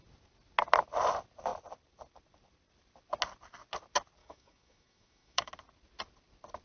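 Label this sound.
fishing tackle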